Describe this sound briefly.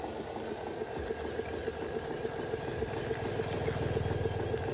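Radio-controlled model truck's small electric drive motor and gearbox whining and rattling as it pulls a loaded trailer.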